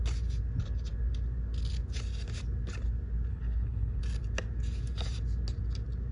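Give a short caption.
Small scissors snipping notches into 65-pound cardstock at the score lines: short crisp cuts in several irregular runs with pauses between them, over a steady low room hum.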